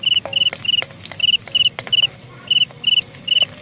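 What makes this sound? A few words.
cricket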